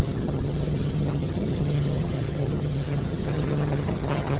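Wind buffeting the microphone on the open deck of a passenger ferry under way, over a steady low rumble from the moving boat.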